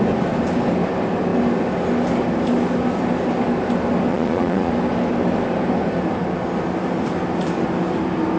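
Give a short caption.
Scania K230UB bus heard from inside the passenger cabin while driving: the steady drone of its 9-litre five-cylinder diesel and drivetrain with a whining tone.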